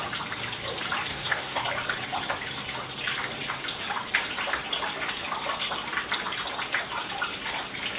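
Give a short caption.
Decorative rock water fountain: a thin stream of water falling and splashing steadily into a shallow stone pool, with a constant trickle full of small drop ticks.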